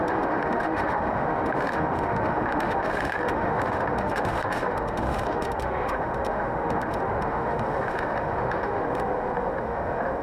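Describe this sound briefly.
Steady rush of wind and tyre noise from a mountain bike descending at close to 55 km/h.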